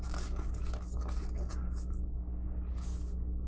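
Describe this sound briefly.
Solvent-damp paper towel rubbed back and forth along a SOG Altair FX fixed blade in quick, hissy scrubbing strokes, wiping off a factory coating from the blade. A steady low hum runs underneath.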